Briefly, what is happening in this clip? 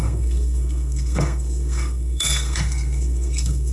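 Hands tossing and squishing shrimp, crab and salsa in a glass mixing bowl.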